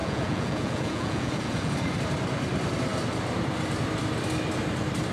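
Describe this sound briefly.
Translohr rubber-tyred electric tram running slowly through a stop.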